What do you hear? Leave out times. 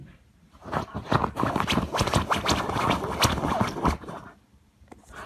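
A small dog scratching and rubbing against the phone right at the microphone as it plays rough, in several long bursts with short gaps.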